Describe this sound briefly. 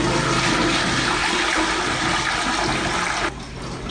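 A bucket flush: water tipped from a plastic bucket into a toilet bowl, rushing down into the bowl and trap and growing louder before it stops abruptly.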